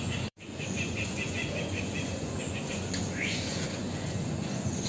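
Outdoor background noise with a run of quick, evenly spaced insect chirps and a couple of short rising bird calls. The sound drops out completely for a moment about half a second in.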